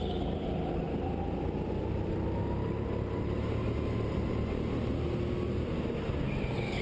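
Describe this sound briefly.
Go-kart driven hard around an indoor track, its motor whine rising and falling in pitch as it speeds up and slows for the corners.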